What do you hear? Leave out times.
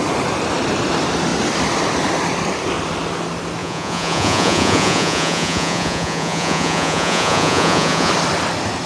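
Small waves breaking and washing up a sandy shore.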